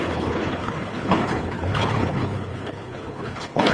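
A steady low hum with a rushing noise that slowly fades, then a brief knock near the end.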